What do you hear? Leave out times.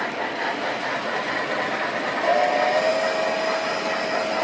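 HO-scale freight cars rolling past on model track with a steady clatter.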